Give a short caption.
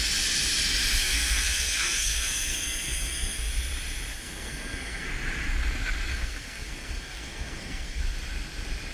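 Skis hissing and scraping over groomed snow on a downhill run, the hiss rising and falling in swells, with low wind buffeting on the microphone.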